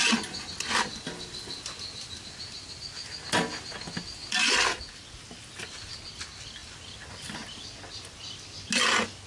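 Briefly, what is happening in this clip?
Metal spatula scraping and clanking against a large steel wok as spaghetti is scooped out onto a steel tray. The clatters come at irregular intervals.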